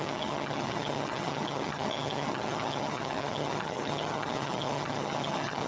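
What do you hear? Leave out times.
Stationary steam engines running steadily, with a continuous hiss of escaping steam and a light, regular ticking.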